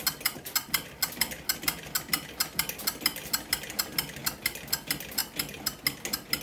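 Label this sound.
bat rolling machine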